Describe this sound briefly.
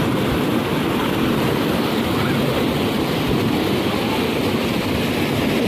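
Fast, shallow river rushing over rocks in whitewater rapids: a steady, even rush of water.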